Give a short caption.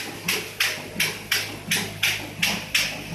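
Capsule blister packing machine running.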